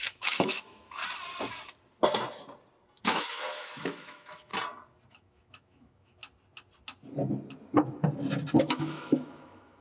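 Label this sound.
impact driver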